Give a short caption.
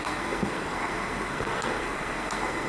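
About a dozen faint computer mouse clicks, spaced irregularly, over near-silent room tone with a faint steady tone underneath.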